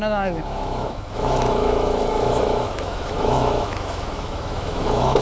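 Bajaj Pulsar RS200's single-cylinder engine running at low revs, the note rising and falling a little, as the motorcycle crawls over a rocky dirt trail.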